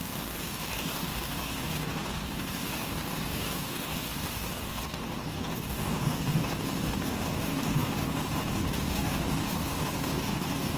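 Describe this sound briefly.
Homemade band sawmill running steadily, its blade cutting lengthwise through a teak log, with a constant machine drone.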